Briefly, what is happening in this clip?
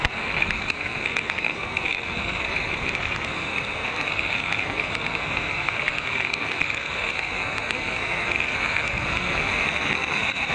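Heavy rain and gusting wind buffeting the microphone, with the wash of cars driving through deep floodwater on the street.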